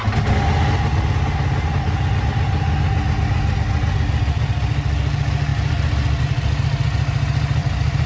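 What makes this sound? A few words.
motorcycle engine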